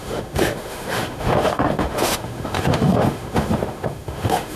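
A cardboard box being handled and opened: irregular scrapes, rustles and knocks of cardboard and paper packing.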